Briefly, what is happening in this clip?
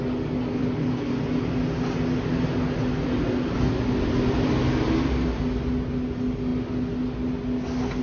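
Hong Kong double-decker electric tram standing at a stop, giving off a steady hum over the noise of street traffic.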